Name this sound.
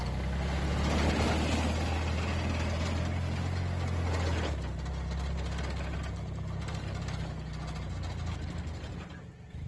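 tracked dumper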